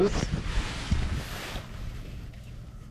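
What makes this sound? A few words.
voice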